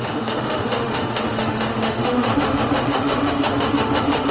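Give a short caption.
Domestic electric sewing machine stitching a seam.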